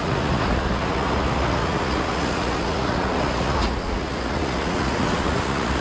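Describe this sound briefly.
Heavy sea surf surging and breaking against rocks in a steady wash of noise, with wind rumbling on the microphone.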